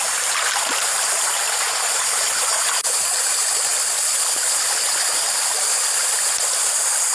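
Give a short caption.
Water splashing and running steadily as hands wash fish roe in a metal wok, with a few sharp knocks.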